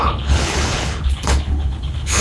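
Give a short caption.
A person breathing out heavily while stretching.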